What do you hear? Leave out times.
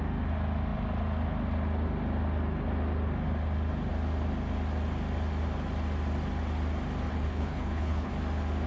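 A 37 HP mud motor pushing a 17-foot aluminum flat-bottom boat, running steadily at a cruising speed of about 12 to 15 mph, with a low, even drone.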